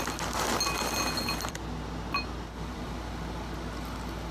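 Granola clusters pouring from a plastic bag into a glass bowl: a dense rattle of pieces hitting the glass for about the first two seconds, then a single ringing clink on the bowl.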